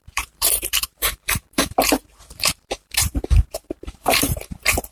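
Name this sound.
chewing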